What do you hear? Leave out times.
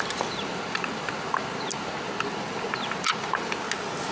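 Irregular light clicks and wet crunchy handling: pearls clicking against one another in the palm and against the shell as fingers work them out of the soft flesh of an opened freshwater mussel.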